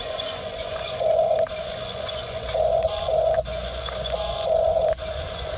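A toy RC bulldozer's small electric drive motors and plastic gearboxes whine as its tracks crawl and push through loose gravel. The sound swells several times and cuts out briefly every second and a half or so.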